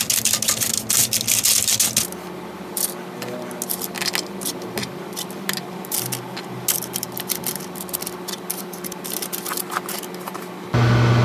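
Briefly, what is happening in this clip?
Kitchen food-prep handling noises.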